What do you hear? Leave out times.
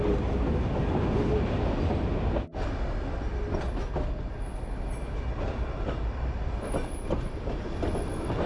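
Nilgiri Mountain Railway toy train running, heard from inside a passenger coach: a steady rumble and rattle of wheels on rails.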